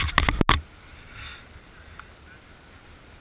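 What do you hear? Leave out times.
Bumps and rushing noise on a snowmobile-mounted camera.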